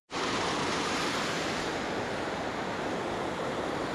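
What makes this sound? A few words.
waterfall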